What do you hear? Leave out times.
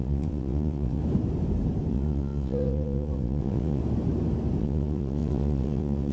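Steady cabin noise of a jet airliner in flight, engine and airflow rumble heavy in the low end, heard from inside the cabin.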